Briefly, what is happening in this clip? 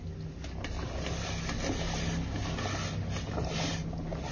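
Penne pasta being stirred in a stainless steel pot of rolling boiling water. The water bubbles steadily while the metal spoon scrapes and clicks against the pot, over a low steady hum.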